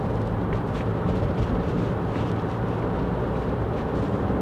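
Interior noise of a 2016 Mitsubishi Shogun 3.2 DI-D diesel on the move: a steady low rumble of engine and tyres heard from inside the cabin.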